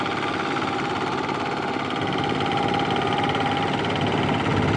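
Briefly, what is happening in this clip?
Kubota ZT140 single-cylinder diesel engine of a two-wheel walking tractor running with a knocking beat, working under load as it hauls a trailer of rice sacks through deep mud.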